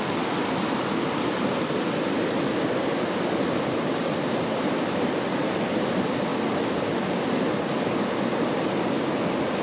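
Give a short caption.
Steady, loud rush of water, an even hiss with no let-up.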